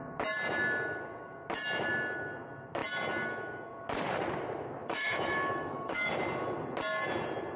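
Glock 20 10mm pistol fired eight times at a steady pace of about one shot a second, each shot followed by the ringing clang of a hit steel target plate fading away.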